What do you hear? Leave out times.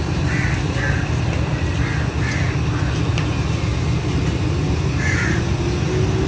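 Crows cawing repeatedly, short harsh calls spaced through the whole stretch, over a steady low rumble.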